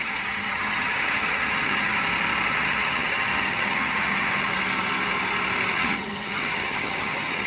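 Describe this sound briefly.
Farm tractor engine running steadily as it pulls a trailer of hayride passengers.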